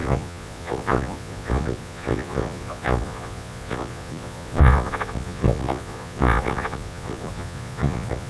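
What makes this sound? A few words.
boat hull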